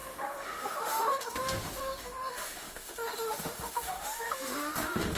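Domestic hens clucking, several calling over one another in short pitched calls, with a couple of low thumps about one and a half seconds in and near the end.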